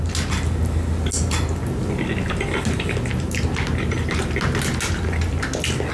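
Metal fork scraping and clicking against a plastic takeout container while scooping up rice, with many short sharp clicks throughout, the loudest about a second in and again about four and a half seconds in.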